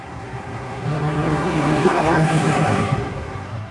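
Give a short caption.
The 1958 Dodge Regal Lancer's 350 cubic-inch V8 driving up and past.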